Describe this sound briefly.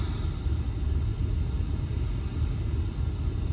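Steady low rumble.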